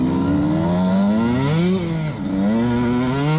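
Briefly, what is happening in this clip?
Dirt bike engine being ridden hard, its pitch rising and falling with throttle and gear changes.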